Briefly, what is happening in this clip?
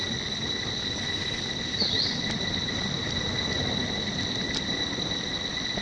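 Steady high-pitched drone of forest insects, one unbroken tone with a fainter lower tone beneath it.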